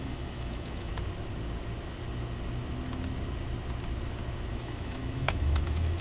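Typing on a computer keyboard: a few quick keystrokes about half a second in and a louder flurry of clicks near the end, over a low background hum.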